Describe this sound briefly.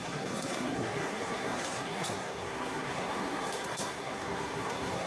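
Passenger coaches rolling slowly past as the train is backed, their wheels running on the rails with sharp clicks now and then over a steady rumble and hum.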